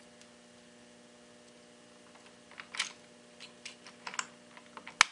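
A plastic keycap being pressed back onto the buckling-spring key switch of a 1993 IBM Model M keyboard: a few scattered clicks and knocks, the loudest a little after four and a half seconds in, over a steady low hum. The sound cuts out abruptly near the end.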